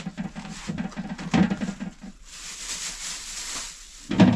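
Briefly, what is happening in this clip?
A large plastic bag rustling and crinkling in three long bursts while hands work in a metal basin, with scattered soft knocks against the basin.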